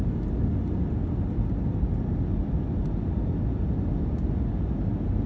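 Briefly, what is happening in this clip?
Steady cabin noise inside an Airbus A319-132 descending to land: its IAE V2500 engines and the airflow over the fuselage, mostly low-pitched and unbroken.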